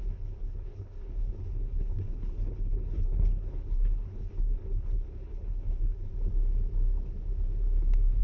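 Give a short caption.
Vehicle driving along a sandy off-road track, picked up by a camera mounted on the vehicle: a steady low rumble of engine and tyres that wavers in loudness.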